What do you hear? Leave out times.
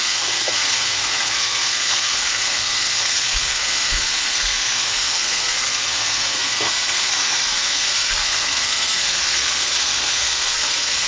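Southern fried chicken pieces deep-frying in a pan of hot oil: a steady, even sizzle.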